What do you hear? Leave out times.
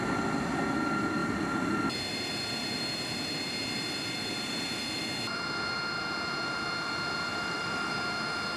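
AV-8B Harrier II's Rolls-Royce Pegasus turbofan running as the jet taxis: a steady rumble with a high whine. The sound changes abruptly several times.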